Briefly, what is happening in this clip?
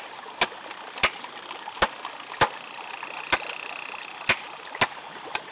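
Bamboo waterwheel turning in running water.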